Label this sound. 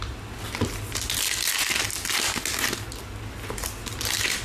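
card pack wrapper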